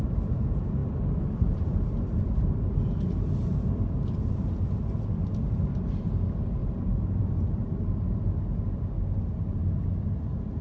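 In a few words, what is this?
car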